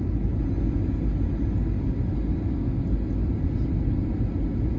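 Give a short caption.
Steady airliner cabin noise during the descent: a loud, even rumble of engines and airflow.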